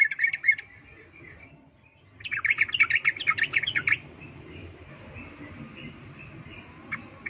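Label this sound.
bulbul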